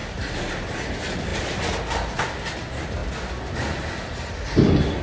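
Steady mechanical din of a mail-processing facility floor with scattered clatter, and a heavier low thump near the end.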